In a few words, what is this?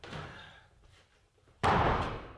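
bangs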